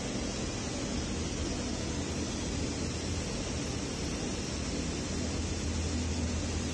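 A steady hiss with no distinct events, joined by a faint low hum in the second half.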